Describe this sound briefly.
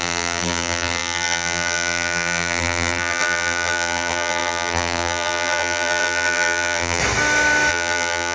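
CNC router spindle carving wood.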